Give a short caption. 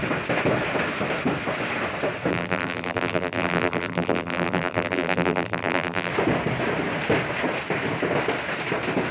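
Heavy hailstorm: hailstones and rain pelt the ground and vegetation in a loud, dense, unbroken clatter of countless small impacts.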